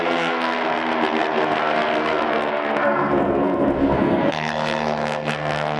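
Piston engines and propellers of the Red Baron Squadron's Stearman biplanes, a steady many-toned drone as the formation flies by. The drone changes abruptly in pitch about four and a half seconds in.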